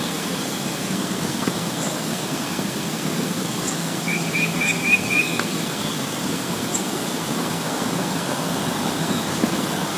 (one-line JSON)
{"title": "Vassar College, Raymond Avenue, Poughkeepsie, NY, USA - Vassar Farm, fresh snow, sunny afternoon, sounds in the woods on a footbridge over a stream", "date": "2015-02-22 13:30:00", "description": "ice falling from limbs, birds, cars nearby", "latitude": "41.67", "longitude": "-73.89", "altitude": "43", "timezone": "America/New_York"}